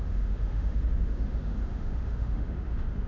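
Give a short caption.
City street traffic at night.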